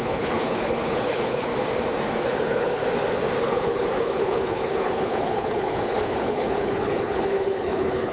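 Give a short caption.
Tobu 9050 series electric train running underground: a steady rumble of wheels on rail with a whine from the motors and gears.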